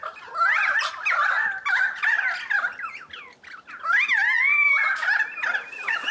Soundscapes > Nature
Heavily processed recording of birdsong, primarily Currawongs, during mating season (Southern Hemisphere late August) on a warm and sunny day.